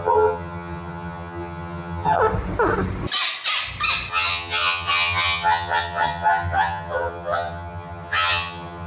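Young monkey calling in short, high-pitched cries. There are a couple of falling calls about one and a half seconds in, then a rapid run of about three cries a second, and a louder cry near the end.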